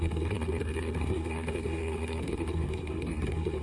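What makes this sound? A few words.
aircraft engine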